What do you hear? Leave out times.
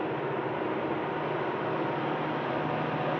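Three EMD SD40-2-type diesel locomotives, each with a turbocharged 16-cylinder 645 engine, working at full throttle up a grade. The engine drone grows steadily louder as the train approaches.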